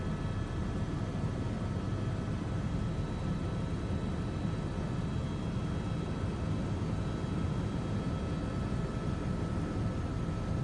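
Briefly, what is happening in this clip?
Steady drone of a sightseeing aircraft's engine heard from inside the cabin, a loud low rumble with faint steady whining tones above it.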